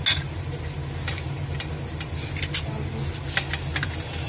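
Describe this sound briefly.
Steel spoon clinking and scraping against a stainless steel plate as ghee is spooned onto and spread over a ball of dough: scattered sharp clinks.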